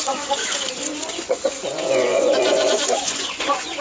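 A pigeon at its nest giving low, pulsing coos with a hand close by, with a few short clicks and rustles in the straw.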